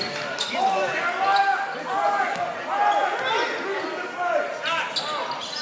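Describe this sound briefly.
Basketball sneakers squeaking on a hardwood gym floor in many short, high chirps during play, with the ball bouncing on the court.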